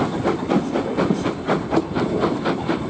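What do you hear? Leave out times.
Steam-hauled passenger train, LMS Ivatt tank locomotive no 41312, heard from an open carriage window while under way.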